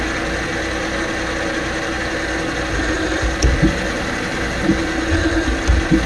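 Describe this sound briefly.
Benchtop milling machine spindle spinning up and running steadily as it drills metal clevis blanks.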